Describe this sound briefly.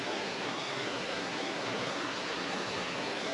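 Waterfall running, a steady even rush of falling water with no change in level.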